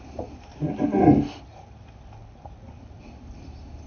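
A brief low vocal sound about a second in, lasting about half a second.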